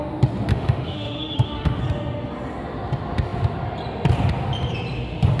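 Volleyballs thudding as they bounce on the hard gym floor and are hit, a string of irregular sharp impacts over the din of a large indoor hall, with short high sneaker squeaks about a second in and again near the end.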